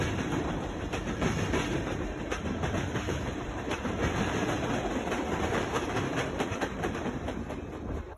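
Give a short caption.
Norfolk Southern manifest freight train's tank cars and covered hoppers rolling past close by: a steady loud rumble of steel wheels on rail with repeated clicks from the wheels.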